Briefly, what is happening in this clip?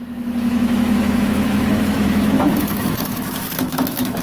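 Tractor-driven JC Bull 400 firewood processor working through a load of small logs.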